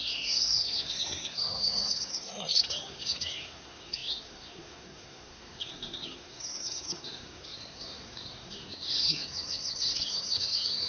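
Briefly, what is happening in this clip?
Small songbirds singing: high, rapid jingling trills and twitters in two long runs.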